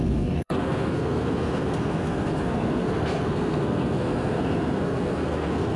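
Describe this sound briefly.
Steady roar of jet engines and airflow inside the cabin of an Airbus A321 climbing after takeoff.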